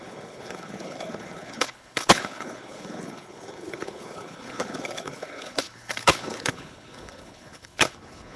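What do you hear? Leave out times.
Skateboard wheels rolling on pavement, broken by a handful of sharp wooden clacks of the board popping and landing.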